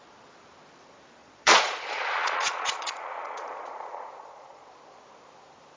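A single shot from a 1941 Mosin-Nagant M91/30 rifle (7.62×54R) about one and a half seconds in. Its report rolls away through the woods and fades over two to three seconds, with a few sharp metallic clicks in the tail.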